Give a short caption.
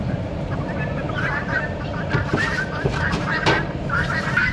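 Farm fowl calling.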